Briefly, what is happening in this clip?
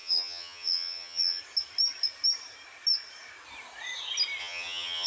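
Common kingfisher calling.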